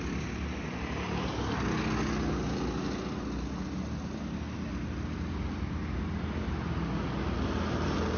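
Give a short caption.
Racing go-karts with Predator single-cylinder four-stroke engines running at speed. The engine note swells and fades again and again as karts pass close by.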